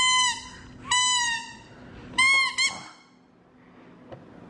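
A toddler blowing a toy plastic horn: four high-pitched toots, each about half a second or shorter, the last two close together, each dipping in pitch as it ends.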